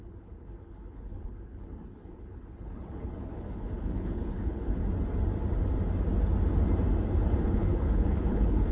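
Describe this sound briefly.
Steady engine and road noise heard from inside a moving vehicle's cab, mostly a low rumble.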